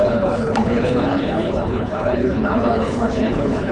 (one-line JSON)
{"title": "Stephansdom, Wien, Austria - Alt Wien", "date": "2017-01-22 19:05:00", "latitude": "48.21", "longitude": "16.38", "altitude": "186", "timezone": "GMT+1"}